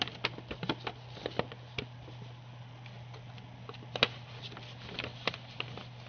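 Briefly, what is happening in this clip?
A sheet of printer paper rustling and crackling as it is handled, with sharp clicks and short snips of small scissors cutting into the sheet's centre crease. A steady low hum sits underneath.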